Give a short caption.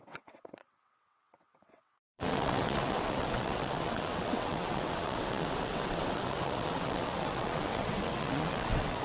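Scattered faint clicks and rustles.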